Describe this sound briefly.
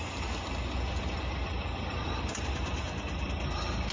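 Car engine idling, heard from inside the cabin as a steady low rumble.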